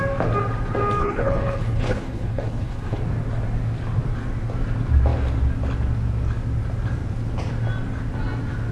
Museen Dahlem, Berlin, Germany - steps hearer
walk, wooden floor and sonic scape at Museen Dahlem, "Probebühne 1", small talks
Deutschland, European Union, May 2013